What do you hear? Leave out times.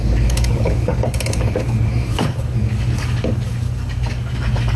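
Scattered light metallic clicks of a torque wrench ratchet and hand tools as the new clutched alternator pulley's nut is tightened, over a steady low hum.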